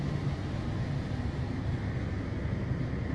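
Steady low hum and hiss of indoor background noise, with no distinct events.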